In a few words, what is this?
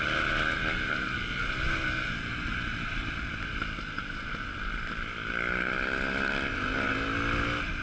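motorcycle engine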